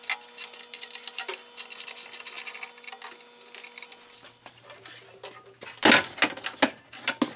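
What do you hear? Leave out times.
Hand-tool work on an old air compressor: irregular metallic clicks, clinks and scrapes of a screwdriver on the pressure switch and a wrench on the electric motor's mounting bolts. Later on, a few louder clanks.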